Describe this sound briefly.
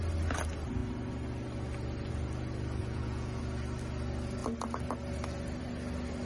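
Car engine idling steadily as the tyre creeps forward over asphalt.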